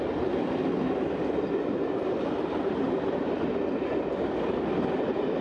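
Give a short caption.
Passenger coaches of a locomotive-hauled train rolling steadily past on the rails, wheels clicking over the track joints.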